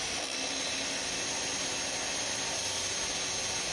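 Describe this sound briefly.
Cordless 3-in-1 impact wrench/driver working on a bolt in a steel machine: a steady mechanical noise broken by a few sharp knocks.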